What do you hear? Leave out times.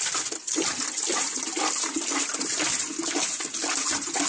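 Water splashed by hand from a bucket onto a bed of damp sawdust, a dense, irregular patter of splashes.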